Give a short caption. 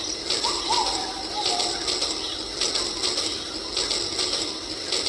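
Battery-powered toy train running along its track through shallow water: a fast, fluttering clatter from its motor and wheels.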